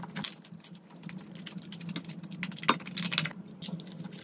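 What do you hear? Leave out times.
Close-up eating sounds of soy-marinated raw crab and rice: chewing and crunching of crab shell, with scattered small clicks of a spoon on a bowl. A steady low hum runs underneath.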